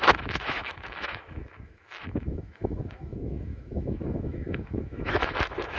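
Handling noise from a handheld camera being swung about: irregular rustling and knocks at the start and again near the end, with a low rumble in between. Soft footsteps on a tile floor are heard among them.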